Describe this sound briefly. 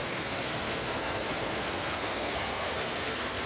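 Large motorized Buddy L toy train set running along its overhead shelf track: a steady, even noise of wheels rolling on the metal rails.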